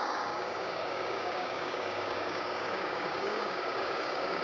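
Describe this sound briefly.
Sound module of a G-scale model diesel locomotive playing a steady diesel engine running sound with a knocking beat, through the loco's small speaker.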